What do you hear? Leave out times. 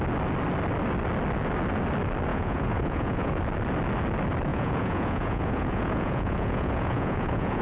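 Honda Integra Type R driving along at a steady speed, heard as a loud, even rush of wind and road noise with no clear engine note.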